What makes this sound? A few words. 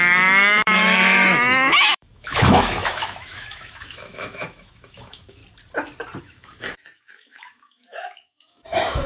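dog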